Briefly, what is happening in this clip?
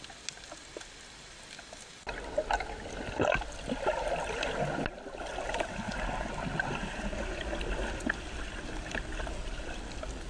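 Underwater sound picked up through an action camera's housing: muffled rushing and gurgling water from the swimmer's movement.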